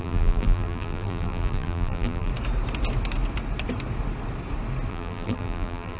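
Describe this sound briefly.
Steady in-cabin road noise from a Toyota Aygo driving on a wet road: a continuous low engine and tyre rumble, with a few scattered light ticks.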